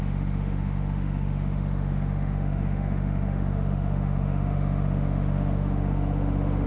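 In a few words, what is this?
tractor engine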